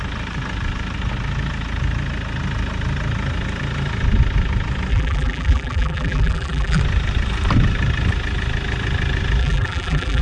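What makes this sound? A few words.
pickup truck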